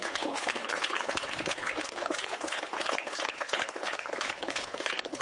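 A group of people applauding, many hands clapping.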